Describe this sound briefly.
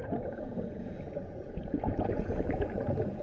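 Scuba divers' breathing heard underwater.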